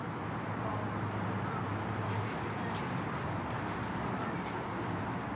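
Poolside background: indistinct voices of children and adults over a steady noise, with a few faint clicks.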